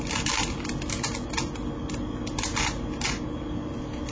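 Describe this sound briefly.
Plastic Rubik's cube being twisted by hand: irregular runs of quick clicking as the layers turn, over a steady hum.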